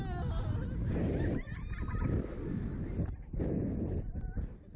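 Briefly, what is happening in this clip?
Riders on a Slingshot reverse-bungee ride screaming and laughing, with wind rushing over the microphone as the capsule swings.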